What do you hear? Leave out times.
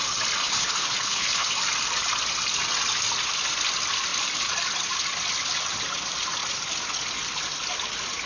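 Water trickling and running steadily, an even splashing hiss.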